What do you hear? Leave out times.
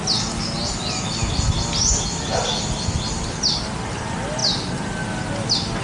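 Birds calling.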